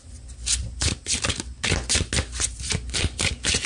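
A deck of tarot cards being shuffled by hand: after a quiet moment, a quick, irregular run of card flicks and snaps, several a second.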